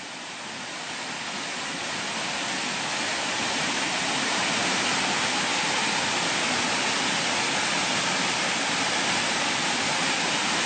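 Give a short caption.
Water pouring over a dam's spillway into white water below.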